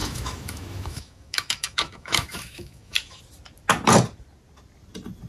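Light metallic clicks and taps of a hand tool on the small screws of a Honda XL175 camshaft sprocket as they are fitted and tightened. The taps come scattered and irregular, and the loudest are a couple of knocks about three and a half seconds in.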